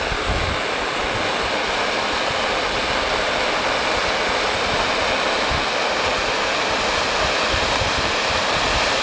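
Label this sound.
firework fountain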